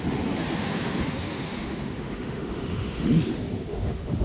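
Sea water and spray blasting out of the Kiama Blowhole: a rushing hiss swells about half a second in and fades away a second and a half later. Heavy wind rumbles on the microphone throughout.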